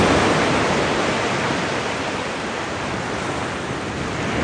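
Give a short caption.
Ocean waves washing in on a shore.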